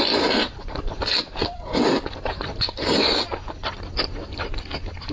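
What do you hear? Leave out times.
Close-miked eating of wide, slippery flat noodles in spicy sauce.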